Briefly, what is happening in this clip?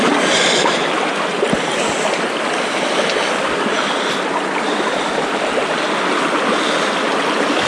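Flowing stream, a steady rush of water over a shallow run.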